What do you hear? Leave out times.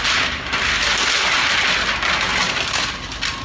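A sheet of parchment paper rustling and crinkling as it is handled and pressed flat onto a baking tray.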